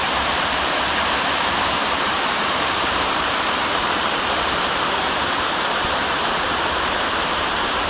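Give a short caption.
Small rocky stream rushing steadily over stones and little cascades.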